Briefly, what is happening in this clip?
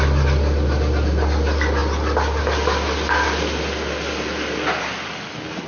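Sauce sizzling and bubbling in a wok while a wooden spatula stirs it, with light scrapes and taps on the metal. It is the soy and vegetarian oyster sauce being thickened with a cornstarch slurry.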